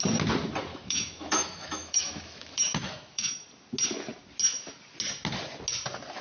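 Hand hammer blows on rock, about two a second, each a sharp strike with a faint metallic ring: rock being broken up by hand.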